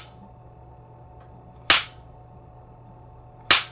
Sound effects > Objects / House appliances
TOONImpt-Blue Snowball Microphone, CU Slapstick, Slap, Human Slap, Whip, Real Nicholas Judy TDC
A slapstick slap. Use for real human slap or whip.